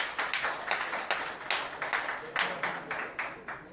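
A small crowd clapping: applause made of many distinct sharp hand claps, thinning out near the end.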